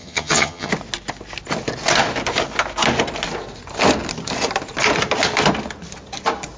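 Irregular plastic knocks and rattles of a car's radiator fan shroud being wiggled and pulled against the radiator. The shroud snags and won't come free.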